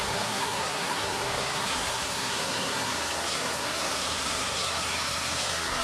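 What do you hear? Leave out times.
Paramotor's Vittorazi Moster 185 single-cylinder two-stroke engine and propeller running in flight at a steady loudness.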